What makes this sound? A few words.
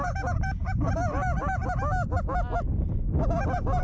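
goose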